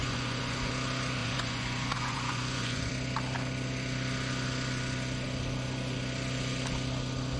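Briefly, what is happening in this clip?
Small single-cylinder engine of a portable dual-fuel generator, running steadily on gasoline.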